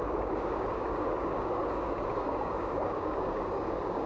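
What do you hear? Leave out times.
Shallow stream water rushing steadily over a rocky riffle.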